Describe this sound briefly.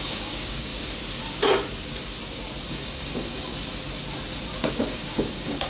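Liver sizzling in a frying pan over a high gas flame.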